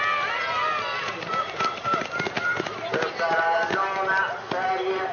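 Spectators shouting encouragement to sprinters in high, repeated overlapping calls. A run of sharp taps comes in the middle, and one long drawn-out shout follows near the end.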